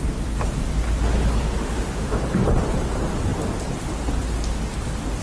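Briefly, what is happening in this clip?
Steady rain falling, with thunder.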